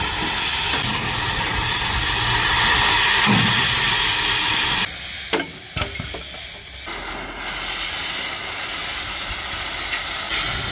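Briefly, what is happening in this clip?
Gas cutting torch hissing steadily as its flame cuts through the steel of a truck chassis rail.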